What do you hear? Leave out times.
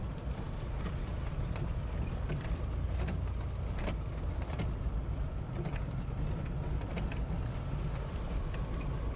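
Engine and tyres of a truck heard from inside the cab as it drives over a rough, muddy dirt track, a steady low rumble with frequent short clinks and rattles from the cab.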